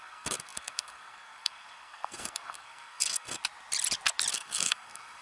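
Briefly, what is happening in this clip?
Irregular short rubs, scrapes and clicks of hands handling closed-cell foam, rubber strips and tools on a plywood seat board.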